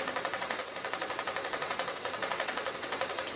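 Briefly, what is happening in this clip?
Film projector running.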